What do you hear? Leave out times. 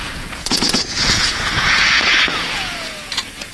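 Several gunshots with a rolling echo after them.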